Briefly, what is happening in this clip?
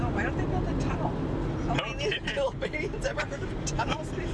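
Steady engine and road rumble heard from inside a car's cabin while it drives a winding mountain road, with voices talking low now and then.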